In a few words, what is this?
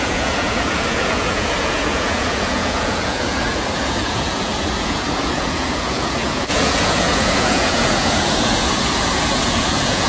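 waterfall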